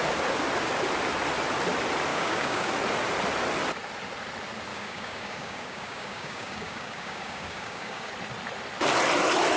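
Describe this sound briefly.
Running water, a steady rushing flow that jumps abruptly louder or softer several times.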